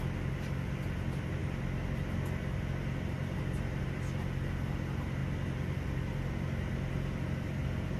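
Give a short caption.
Class 166 diesel multiple unit heard from inside the carriage while running along: the underfloor diesel engine's steady hum over a constant rumble from the wheels and running gear.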